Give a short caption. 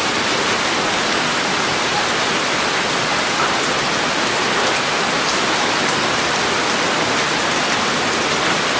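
Heavy rain falling steadily, a dense hiss with scattered individual drops ticking.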